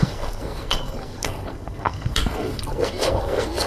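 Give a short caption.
Close-up mouth sounds of a person eating pork curry and rice by hand: wet chewing, biting and lip smacks with many small clicks.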